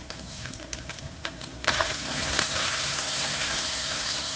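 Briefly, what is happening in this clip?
Fried rice crackling with scattered pops in a hot nonstick pan.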